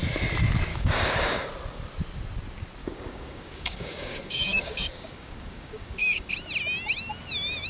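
A few soft scrapes of soil being disturbed, then a metal-detecting pinpointer probed in the dig hole: short beeps, then a high warbling tone that swings up and down in pitch as it moves near a buried target.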